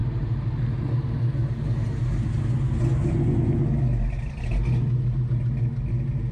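1971 Plymouth Road Runner's stroker V8 running loud and steady as the car pulls slowly past, easing off briefly about four and a half seconds in.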